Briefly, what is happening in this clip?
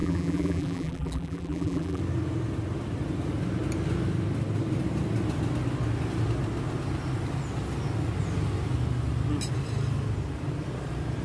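Steady rumble of road traffic, motor vehicles running and passing close by. A few light clinks of a metal spoon and fork against a ceramic plate can be heard.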